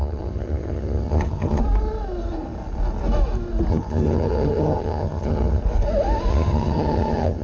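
Electric drive motor and geartrain of an Axial SCX6 1/6-scale RC rock crawler, whining in pitch that rises and falls as the throttle is worked on the climb, over a steady low rumble from the chassis picked up by the onboard camera.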